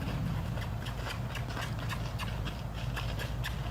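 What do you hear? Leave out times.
Mule's hooves stepping at a walk on a gravel driveway.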